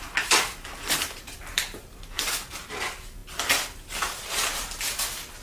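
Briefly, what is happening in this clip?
A brown paper bag crinkling and pruned lavender sprigs rustling as they are pushed into it by hand.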